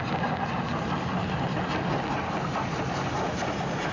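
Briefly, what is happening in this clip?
Steam locomotive hauling a train of coaches running past at speed.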